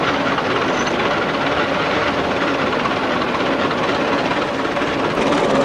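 Vintage tractor engine running steadily as it pulls a trailed plough through stubble.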